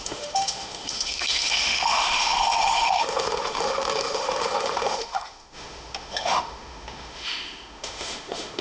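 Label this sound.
water pouring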